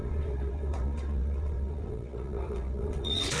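Hydraulic elevator car travelling up, a steady low hum from its pump and motor carried into the cab, with a couple of faint clicks. Near the end a short high beep sounds as the car passes a floor.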